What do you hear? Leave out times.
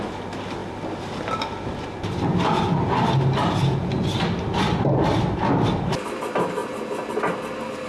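Workshop handling sounds.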